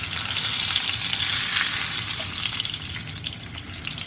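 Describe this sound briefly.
Prosciutto-wrapped cod sizzling in olive oil in a frying pan.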